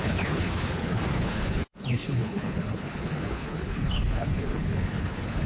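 Outdoor ambience of steady wind-like noise with a low rumble. A few short, high bird chirps fall in pitch, about four in all, spread through it. The sound cuts out for a moment about one and a half seconds in.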